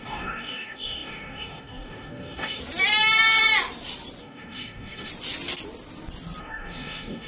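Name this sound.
goat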